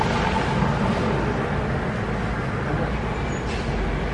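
Steady road and engine noise of a car being driven.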